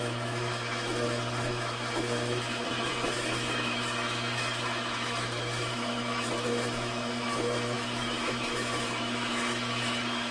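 Kuvings commercial cold-press slow juicer running: its 200 W motor turns the auger at 60 rpm with a steady hum while the auger crushes pineapple chunks, cores included, and orange segments, with irregular crackling and crunching over the hum.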